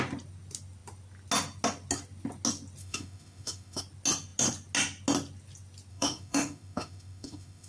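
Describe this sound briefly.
Metal fork clinking and scraping against a ceramic plate in quick, irregular taps while mixing chopped corned beef with a raw egg.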